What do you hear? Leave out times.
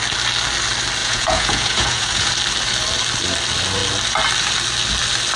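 Split sausages frying in a pan, sizzling with a steady hiss.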